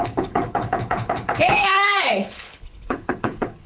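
Knuckles rapping fast on a weathered wooden plank door: a quick run of knocks for the first second and a half, then a second, shorter run near the end. A voice calls out loudly between the two runs.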